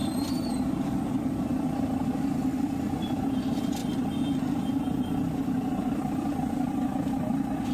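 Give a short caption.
A large kadai of samosas deep-frying in hot oil.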